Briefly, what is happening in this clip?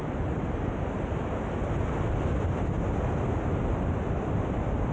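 Wind blowing across the microphone.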